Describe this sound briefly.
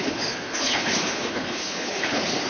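Double-stack intermodal freight train's well cars rolling past at steady speed: a continuous wheel-on-rail rumble with irregular clacks of wheels over rail joints, and now and then a brief high wheel squeal.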